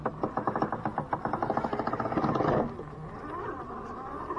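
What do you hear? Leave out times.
Small electric RC crawler, a stock Element Enduro Sendero HD with a brushed 540 motor, working over rock with a faint motor whine.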